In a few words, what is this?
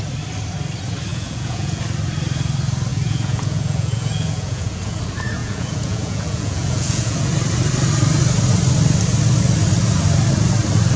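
engine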